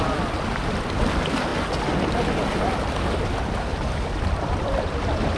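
Small waves washing and splashing over a rock shelf at the water's edge, with steady wind buffeting the microphone.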